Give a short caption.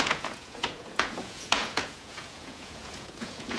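Gift-wrapped packages being stacked and handled: wrapping paper rustling and crinkling in short bursts, with a few light knocks.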